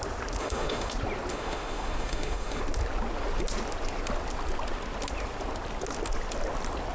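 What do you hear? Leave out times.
River water flowing steadily.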